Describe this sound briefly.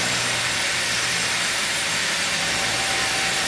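Sawmill machinery running: an industrial band saw cutting lengthwise through a log, over a steady hum of motors.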